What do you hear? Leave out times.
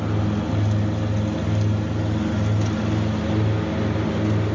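Grasshopper 325D zero-turn mower's diesel engine running steadily at working speed, with its Power Vac leaf-collection system, as the mower drives across a lawn.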